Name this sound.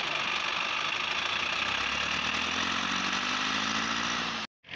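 tractor engine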